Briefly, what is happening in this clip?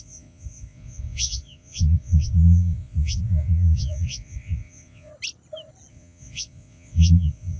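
Pipit nestlings begging.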